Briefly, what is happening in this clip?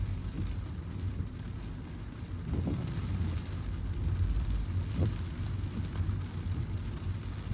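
Heavy rain falling on a moving car, over a steady low rumble of road noise.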